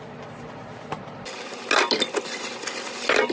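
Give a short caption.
Dishwashing in a stainless-steel sink: glass pot lids and metal cookware clank and clatter in several loud bursts while a soapy sponge scrubs. Before that, a few faint light clicks of chopsticks at the table.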